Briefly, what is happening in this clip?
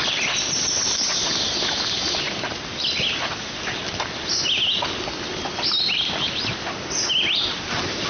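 Songbird singing in woodland.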